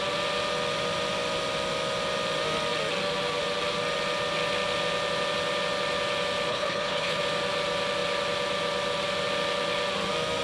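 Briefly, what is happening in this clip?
FPV quadcopter's electric motors and propellers whining steadily, heard from the drone's own onboard camera, with a hiss of rushing air.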